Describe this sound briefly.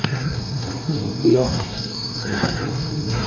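Steady chorus of insects, a continuous high shrill trill, with occasional soft rustles and footsteps in the undergrowth.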